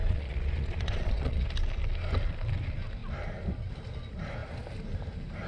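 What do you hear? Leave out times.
Cyclocross bike being ridden on a wet, muddy course, heard from the rider's camera: a steady low wind rumble on the microphone over tyre and drivetrain noise, with a voice or hard breathing at times.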